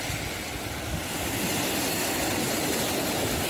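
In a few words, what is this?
ocean waves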